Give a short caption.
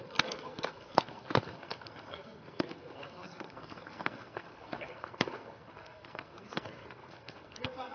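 Soccer players calling and shouting to each other during play, mixed with sharp knocks of the ball being kicked and striking the court, and running footsteps.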